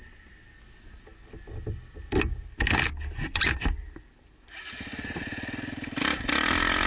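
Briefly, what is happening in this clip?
Knocks and a low wind rumble from handling the camera.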